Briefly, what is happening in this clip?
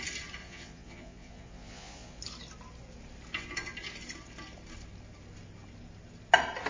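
Pot-and-water kitchen sounds.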